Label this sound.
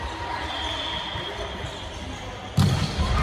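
volleyball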